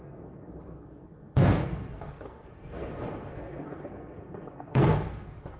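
Fireworks: two loud shell bursts about three and a half seconds apart, each a sharp bang with a short fading echo, over the steady background noise of the ongoing display.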